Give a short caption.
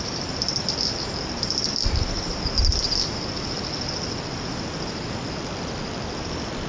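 Insect chorus shrilling steadily in a high band.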